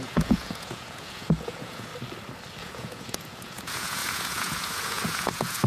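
Onions sizzling in a frying pan over a campfire. The sizzle gets louder about three and a half seconds in, with a few knocks and clinks of the pan and utensils.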